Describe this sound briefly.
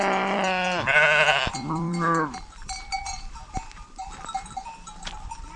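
Sheep and goats bleating, several separate calls spread apart, over the faint steady tinkle of bells on the flock.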